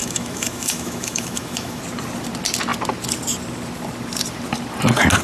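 Small snap-fit plastic model parts being handled and fitted together: scattered light clicks and taps about once a second, with a louder brief handling sound about four and a half seconds in.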